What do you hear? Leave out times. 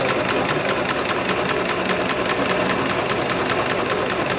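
HIGHTEX 7273PLK automatic programmable pattern sewing machine stitching heavy belt material, its needle running in a fast, even rhythm as the work clamp carries the belt through the programmed stitch pattern. A steady high-pitched whine runs over the stitching.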